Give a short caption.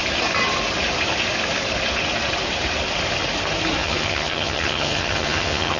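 Two whole fish deep-frying in a wok of hot oil: a steady sizzling hiss.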